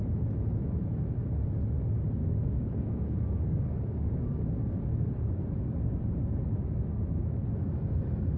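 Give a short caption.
Cabin noise inside a Bombardier CRJ-900 regional jet on final approach: a steady low rumble of airflow and its rear-mounted turbofan engines, with a faint steady whine.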